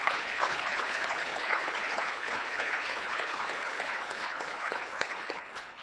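An audience clapping its hands in applause, fading away about five and a half seconds in.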